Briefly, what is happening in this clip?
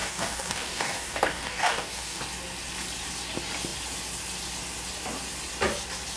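A handful of small, scattered clicks and taps as extract bottles are opened and a metal measuring spoon is handled over the batter bowl. They sit over a faint, steady background hiss.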